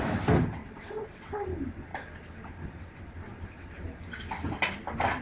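Classroom noise while students work: a loud rushing knock about half a second in, faint murmured voices, and a few short sharp clicks near the end.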